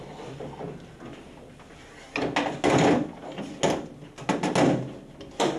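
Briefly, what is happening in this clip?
Metal parts of an M2A1 .50-calibre machine gun being handled on a table: sharp metal clacks and sliding scrapes.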